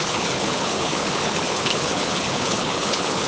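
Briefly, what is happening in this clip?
Steady rain falling: an even hiss with a few sharper drop ticks here and there.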